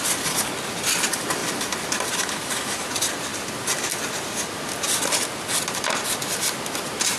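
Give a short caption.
Copper tissue foil crinkling and rustling as it is folded and creased by hand: an irregular run of small sharp crackles, with a few louder snaps.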